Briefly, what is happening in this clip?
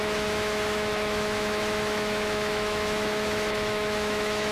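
Onboard sound of a delta-wing RC plane's RCTimer 5010 630KV brushless motor and propeller at steady cruise throttle: a constant hum with several steady tones over a hiss of airflow, unchanging throughout.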